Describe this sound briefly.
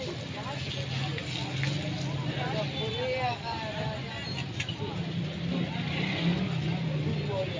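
Busy street ambience: steady traffic noise with car horns sounding now and then, and people talking in the background. Short clicks and scrapes from a metal spatula working egg on a steel griddle.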